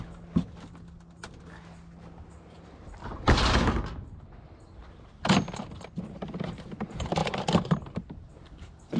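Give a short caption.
Junk being rummaged and shifted in a dumpster: repeated clattering, knocks and thunks.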